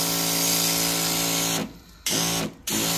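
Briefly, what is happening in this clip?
Pressure washer running and spraying a foamed air-conditioner condenser coil: a steady motor-and-pump hum under a hiss of spray.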